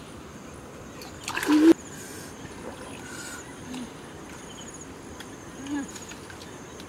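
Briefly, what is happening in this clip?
Wading through a shallow, muddy stream.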